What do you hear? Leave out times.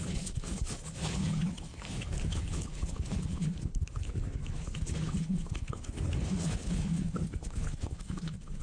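A sponge rubbed and scratched against a microphone's metal mesh grille, very close to the microphone.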